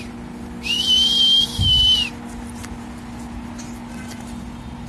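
A whistle blown as a recall signal to a golden eagle: one long, steady, shrill blast about a second in, after the tail of an earlier blast right at the start.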